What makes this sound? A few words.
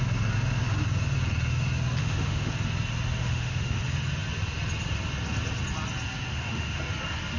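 motorbike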